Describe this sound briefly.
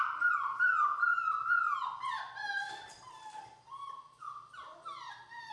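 Six-week-old Border Collie puppies whining.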